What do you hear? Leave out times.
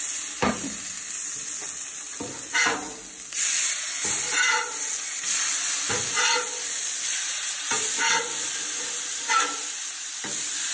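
Birria tacos sizzling in oil on a Blackstone flat-top griddle, a steady hiss.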